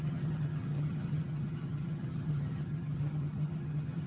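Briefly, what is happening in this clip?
Steady low rumble of a car driving at moderate speed, engine and tyre noise heard from inside the cabin.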